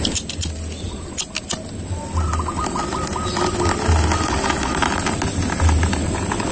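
A metal lighter clicked four times in two quick pairs. Then dry tinder catches in a clay stove and burns with a soft, scattered crackle.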